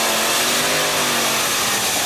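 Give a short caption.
Supercharged engine of a two-wheel-drive pulling truck at full throttle, hauling a pulling sled.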